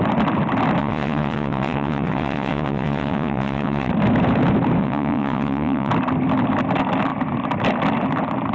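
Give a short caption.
Loud, steady wind buffeting and rattling from a camera mounted on a mountain bike rolling over a dirt track.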